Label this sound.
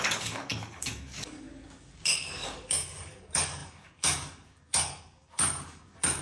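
hammer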